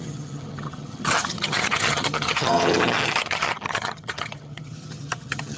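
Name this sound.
crinkling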